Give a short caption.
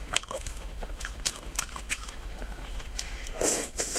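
Close-miked wet chewing and biting of saucy braised pork.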